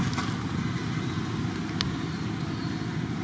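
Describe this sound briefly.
A steady low rumble in the background.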